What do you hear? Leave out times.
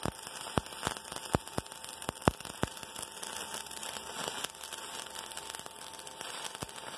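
Shielded metal arc (stick) welding on thin-gauge steel: the electrode's arc keeps up a steady crackle broken by scattered sharp pops.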